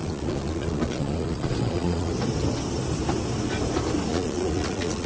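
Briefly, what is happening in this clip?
Narrow-gauge steam locomotive Hudswell Clarke No. 1238 on the move, heard from on board: a steady low rumble of the locomotive and its wheels on the rails, with scattered faint clicks.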